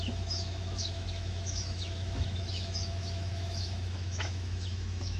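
Small birds chirping in quick, short falling notes, about two a second, over a steady low hum. A thin steady tone in the background stops about three and a half seconds in, and a few faint clicks come here and there.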